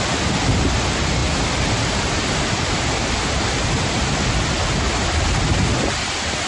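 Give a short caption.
Large waterfall crashing into a rocky plunge pool: a loud, steady rush of water.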